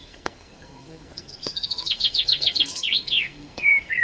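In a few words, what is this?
bird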